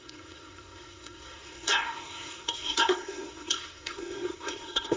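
Chicken frying with a low sizzle in a steel cooking pot over a wood fire. From about one and a half seconds in, a steel spoon and lid strike the pot five or six times, each a sharp clank that rings briefly.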